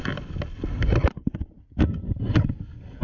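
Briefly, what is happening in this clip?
Rumbling handling and wind noise on a body-worn camera as the wearer moves.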